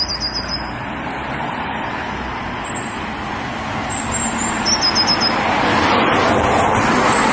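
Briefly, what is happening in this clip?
A car passes along the street.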